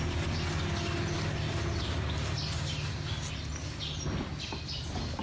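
Hands rubbing shampoo lather into a wet dog's coat, giving short wet rustles. Under it runs a steady low hum that fades out about four seconds in.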